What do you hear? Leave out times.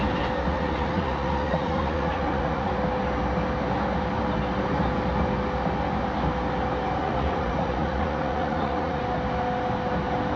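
JR East E231 series suburban train standing at the platform, its onboard equipment giving a steady hum. Two whining tones run through it, the higher one sinking slowly in pitch.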